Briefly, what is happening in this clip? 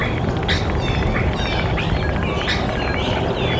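Small wild songbirds chirping and twittering, with many short high calls scattered throughout, over a steady low background rush.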